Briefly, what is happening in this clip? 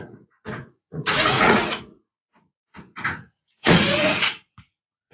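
Cordless drill-driver backing screws out of a toaster oven's sheet-metal cover.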